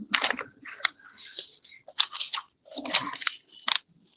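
Irregular crunching and crackling noises close to a microphone: a string of short, sharp bursts at uneven spacing.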